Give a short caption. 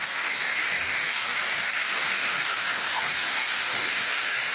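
Steady rain falling on banana leaves and a corrugated metal roof, an even hiss.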